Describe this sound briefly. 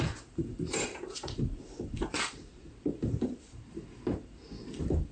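A 1/2-28 threading die turned by hand in a die stock on the steel barrel of a Savage Axis II rifle: irregular sharp metallic clicks and creaks as the die cuts the thread and is worked back and forth.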